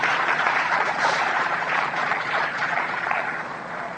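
Audience clapping in applause, dying away toward the end.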